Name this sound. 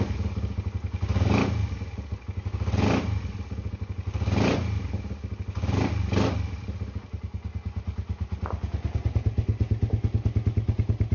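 motorcycle engine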